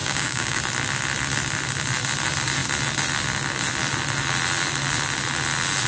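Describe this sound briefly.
MIG (gas metal arc) welder laying a simple bead with .035 wire under 75/25 shielding gas on 1/8-inch plate.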